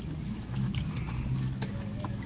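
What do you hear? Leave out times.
Wet cast net being hauled hand over hand into a canoe: scattered drips, small splashes and clicks of the net and its weights, over a steady low drone.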